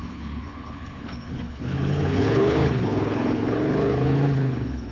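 Toyota LandCruiser 79 series' turbo-diesel engine revving hard as the ute climbs over deep sand moguls. It grows louder about two seconds in as it comes close, with the pitch rising and falling under changing throttle, then eases off near the end.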